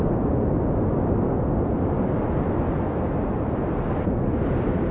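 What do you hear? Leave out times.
Steady, low rushing wind of a snowstorm, even in level throughout with no distinct events.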